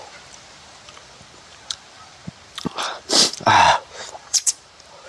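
A man's short, forceful burst of breath and voice through the open mouth about three and a half seconds in, amid small mouth and chewing noises while eating; two sharp clicks of the lips or tongue follow about a second later.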